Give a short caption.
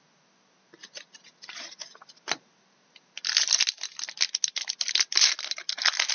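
Foil trading-card pack wrapper crinkling and tearing as it is ripped open by hand.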